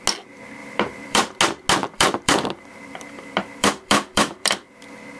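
Hammer striking a steel punch to tap a fiber optic front sight sideways into the dovetail of a Ruger 10/22 barrel, metal on metal. About nine sharp taps come in quick succession, then after a short pause four more and one last tap near the end.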